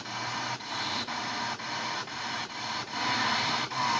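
A Cobra 29 CB radio with a hi-fi receive mod hissing with receiver static through its speaker while it is stepped through channels in search of a signal. The hiss breaks up in short, regular gaps, about two to three a second.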